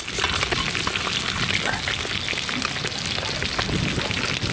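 Small fish deep-frying in hot oil in a cast-iron kazan: a dense, steady crackle and sizzle of bubbling oil, with one sharp click near the start.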